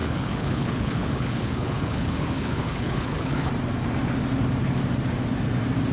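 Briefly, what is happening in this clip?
Grocery store ambience: a steady low hum over a noisy background.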